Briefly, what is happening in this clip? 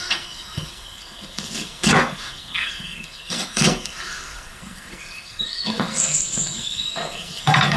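A kitchen knife slicing red onion, and later green bell pepper, on a wooden cutting board: irregular sharp taps of the blade striking the board.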